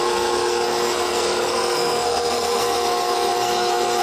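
Sun Joe SPX3000 electric pressure washer running under load. Its motor and pump give a steady whine over the hiss of the water spray from the wand.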